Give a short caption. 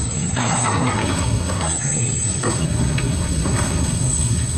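Small electric motor of a radio-controlled tracked toy dump truck whining in short runs as its dump bed tips up, over a steady low hum, with scattered clicks and knocks.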